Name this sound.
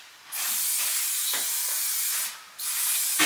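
spray bottle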